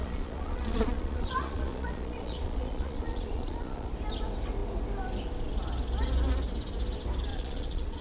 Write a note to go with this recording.
Binaural recordings. I suggest to listen with headphones and to turn up the volume. This is the soundscape from Anton's House, a guy who hosted me for free in Medvezhyegorsk. Recordings made with a Tascam DR-05 / by Lorenzo Minneci